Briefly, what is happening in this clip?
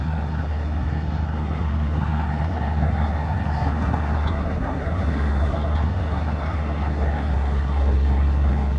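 Diesel engine of an earthmoving machine running steadily with a deep hum, its note shifting slightly a couple of times.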